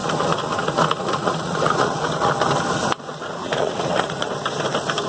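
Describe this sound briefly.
Yardbird drum-style chicken plucker running: its motor spins the bottom plate while a scalded chicken tumbles and slaps against the rubber plucking fingers, a steady busy clatter.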